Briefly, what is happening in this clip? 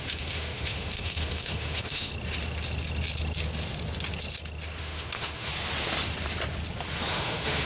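Handling noise from a nylon military assault pack: fabric rustling and scraping with scattered small clicks and knocks.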